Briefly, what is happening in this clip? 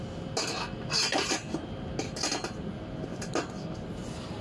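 Metal clinks and clatter of a wire cooking grate and metal plate being handled on a portable charcoal grill's steel bowl. They come in scattered bursts.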